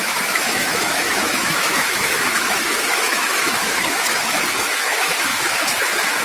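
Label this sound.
water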